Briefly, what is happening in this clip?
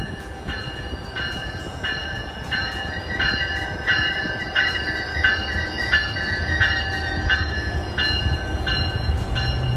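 Metrolink commuter train's bilevel coaches rolling past and slowing into the station, with a steady low rumble and the clatter of wheels over rail joints.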